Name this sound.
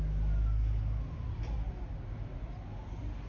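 boat engine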